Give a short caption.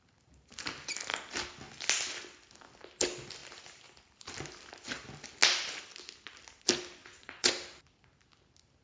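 Hands squeezing, folding and pressing a large batch of fluffy slime: sticky squelches with sharp little clicks and crackles, in bursts broken by short quiet pauses.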